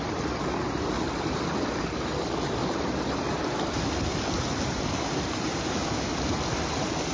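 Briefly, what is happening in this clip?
River water rushing steadily over a concrete weir.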